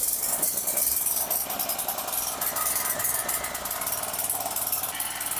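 Honda GK200 single-cylinder four-stroke engine (3 HP) running steadily with a rapid, even firing beat, driving a 2.5 kW generator alternator.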